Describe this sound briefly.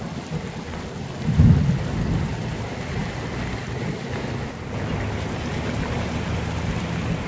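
Muddy flash-flood water rushing across open ground, a steady wash of noise.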